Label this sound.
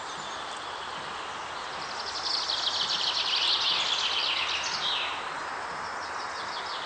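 bird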